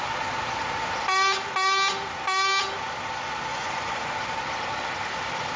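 A vehicle horn toots three short times in quick succession, about a second in, over the steady running hum of a concrete pump truck.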